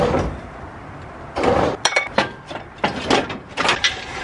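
Steel lifting chain and hook clinking and rattling: a string of sharp metallic clinks about half a second apart in the second half. A short burst of noise comes first.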